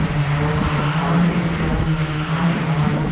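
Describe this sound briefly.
Electric motors and propellers of a DJI S900 hexacopter running in flight, a steady hum.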